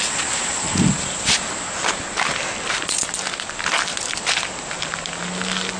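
Footsteps of a person walking over grass and dirt: irregular steps and scuffs, some sharper than others.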